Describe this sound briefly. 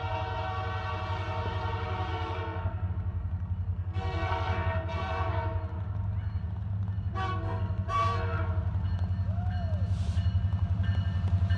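Canadian Pacific Holiday Train's diesel locomotive sounding its horn as it approaches.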